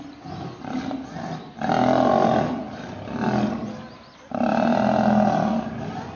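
Lions growling during a fight, a male lion set upon by several lionesses. Quieter growls at first, then loud bursts from about one and a half seconds in, the longest lasting over a second.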